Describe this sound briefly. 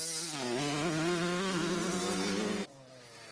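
Small minicross dirt bike engine revving, its pitch rising and falling repeatedly as the rider accelerates and eases off.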